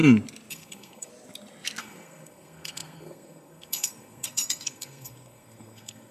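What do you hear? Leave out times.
Light metallic clicks and clinks of steel brake pad hardware clips being handled and compared.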